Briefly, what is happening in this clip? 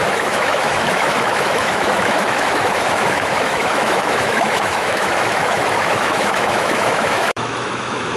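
Shallow stream rushing over stones, a steady babble of running water.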